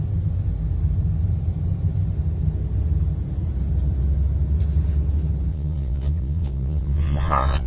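Low, steady rumble of wind buffeting the microphone, with a few faint clicks in the second half and a brief voice near the end.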